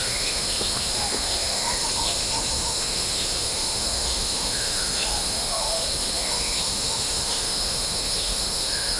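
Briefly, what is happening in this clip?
Steady, high-pitched chorus of insects in forest.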